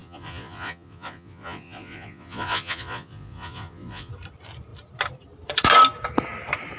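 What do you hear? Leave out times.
Ratchet spanner clicking and metal tools clinking against bolts and fittings on a stationary diesel truck engine, in irregular bursts.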